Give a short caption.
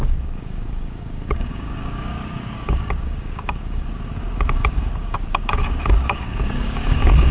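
KTM 530 single-cylinder four-stroke dirt bike engine revving up and down as it is ridden over a rough off-road trail, with clattering knocks from the bike over the rocky ground.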